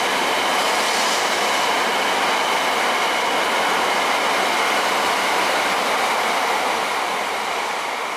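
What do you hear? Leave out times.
JR Central 300 series Shinkansen train pulling out and accelerating away.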